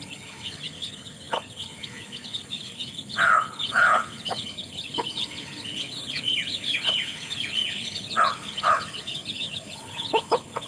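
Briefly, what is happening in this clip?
A brood of young chicks peeping constantly around a mother hen.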